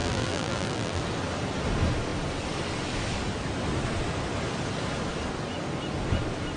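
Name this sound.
ocean surf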